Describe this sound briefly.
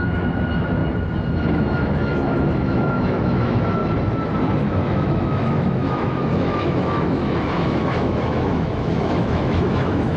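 Airplane passing overhead: a loud, steady rumble with an engine whine that slowly falls in pitch.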